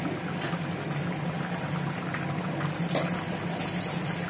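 A pot of chicken stew in tomato sauce simmering on the stove over a steady low hum. There is a sharp click about three seconds in. Near the end, salt is shaken from a plastic container into the pot with a quick, even rattle.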